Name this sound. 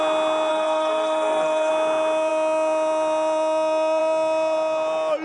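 commentator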